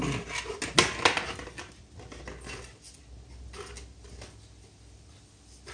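Rottweiler puppy playing with a knotted chew bone on brick paving: scattered scrapes and taps as the bone and paws move on the stones, with two sharp knocks about a second in.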